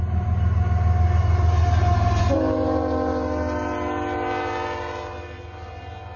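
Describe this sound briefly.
Multi-chime air horn of a diesel freight locomotive sounding over the low rumble of the engine and passing cars.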